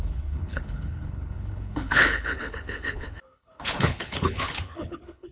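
A dog pushes through a pet door and knocks its flap frame out, which clatters down onto the floor and rattles to rest in a run of fading clicks. Before that, a low steady rumble with a brief loud sound about two seconds in.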